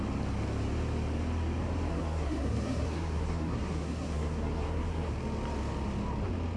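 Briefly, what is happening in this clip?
Quad bike (ATV) engine running steadily while riding, its pitch holding fairly even with small rises and falls.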